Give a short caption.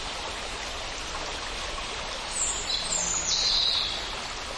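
Steady rush of a rocky river's flowing water, with birds chirping in short calls on and off over it.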